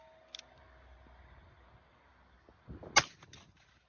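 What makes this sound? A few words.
revolver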